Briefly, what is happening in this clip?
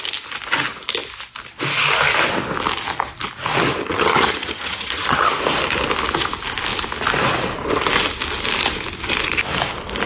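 Hands squeezing, crumbling and sweeping through crushed homemade gym chalk in a pan: soft crunching and powdery rustling in irregular bursts.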